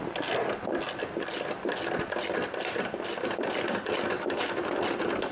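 Two wrenches working a nylock nut off the axle of a hoist crank unit's spool: an irregular run of light metallic clicks and ticks, several a second.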